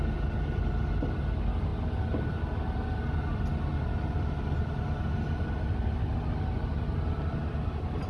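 Mobile crane's engine running steadily, a low rumble with a thin high whine over it, as it holds a roof truss.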